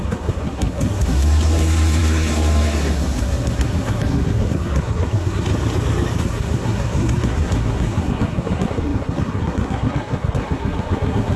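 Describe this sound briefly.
Single-cylinder diesel engine of a công nông farm truck chugging with a fast, even thudding as it hauls a load of soil.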